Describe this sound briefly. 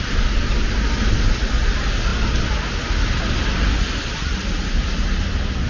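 Traffic on wet city streets: a steady hiss of tyres on the wet road.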